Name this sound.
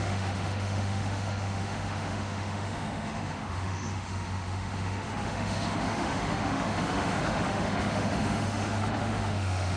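diesel engine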